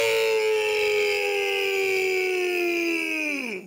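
A man's voice holding one long shouted call for nearly four seconds, its pitch sinking slowly and then falling away just before the end.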